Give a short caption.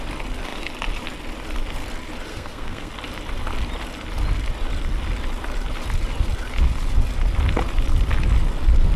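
Wind buffeting the microphone over the rattle and rumble of a mountain bike riding rough trail, with scattered sharp clicks.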